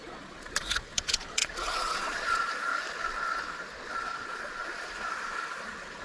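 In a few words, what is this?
fishing rod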